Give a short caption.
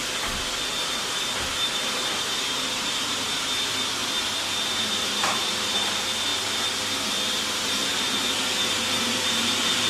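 Vacuum cleaner running steadily with a high whine, with a few light knocks along the way.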